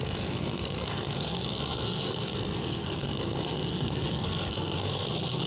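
Steady motor drone with a low hum, like an engine idling, and a single sharp knock near the end.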